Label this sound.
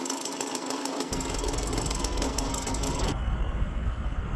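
RC plane motor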